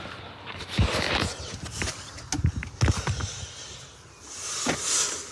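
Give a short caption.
Golf cart being driven.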